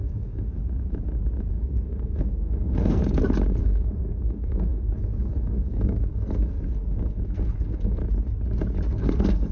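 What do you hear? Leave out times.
Car driving.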